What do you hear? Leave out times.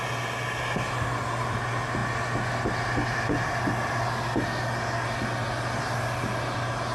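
Handheld electric heat gun blowing steadily, a low hum over an airy hiss, with a few faint clicks. It is heat-shrinking window tint film to the curvature of a car's rear glass.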